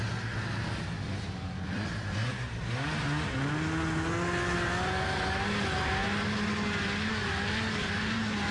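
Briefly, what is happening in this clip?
1975 Arctic Cat Panther 440 snowmobile's two-stroke twin engine running under way through deep snow, its pitch rising and falling with the throttle.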